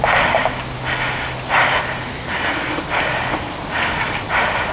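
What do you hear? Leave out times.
A cyclist breathing hard after riding.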